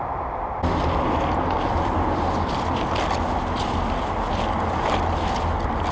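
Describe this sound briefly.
A steady rushing noise with a low rumble on a handheld camera's microphone outdoors.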